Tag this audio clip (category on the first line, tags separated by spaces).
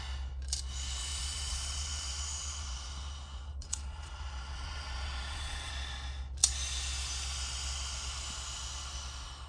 Sound effects > Human sounds and actions
breath inhale exhale Blue-Snowball breathing-machine human voldyne Blue-brand